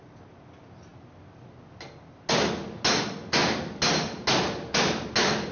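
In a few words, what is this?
hammer and chisel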